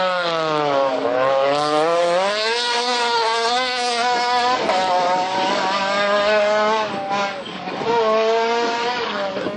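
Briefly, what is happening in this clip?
Rally car engine at full throttle on a special stage, revving hard through gear changes.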